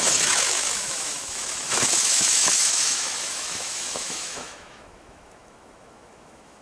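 Large 'butterfly' spinning firework hissing as it spins up and lifts off, with a second, louder surge of hiss about one and a half seconds in and a few sharp cracks, fading away as it climbs out of earshot about four and a half seconds in.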